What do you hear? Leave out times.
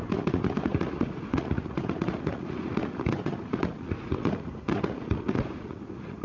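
Fireworks display: a rapid, irregular run of sharp pops, bangs and crackles from bursting shells, faint and distant.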